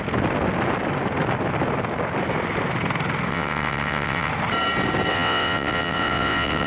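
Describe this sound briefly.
CH-53E Super Stallion heavy-lift helicopter's rotors and turbine engines running as it flies low overhead.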